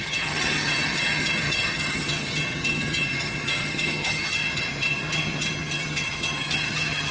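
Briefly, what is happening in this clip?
Covered hopper cars of a potash freight train rolling past, their wheels clattering on the rails, over a steady high ringing.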